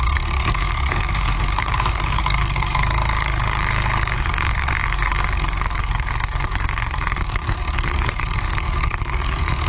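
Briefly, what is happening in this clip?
Rotax Max 125 single-cylinder two-stroke kart engine running, heard from on board the kart as it pulls out and drives on the track.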